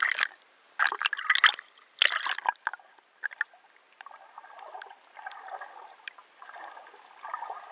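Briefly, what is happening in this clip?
Water sloshing and gurgling around an underwater camera.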